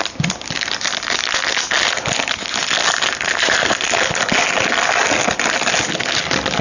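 Foil trading-card pack wrapper crinkling and crackling steadily as it is torn open and handled.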